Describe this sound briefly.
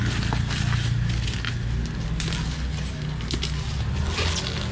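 Bubble wrap and plastic packing tape crinkling and crackling as a taped parcel is cut with scissors and picked open by hand, in scattered short crackles and clicks. A steady low rumble runs underneath.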